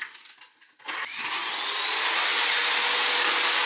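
Vacuum cleaner switched on about a second in, its motor winding up with a rising whine and then running steadily.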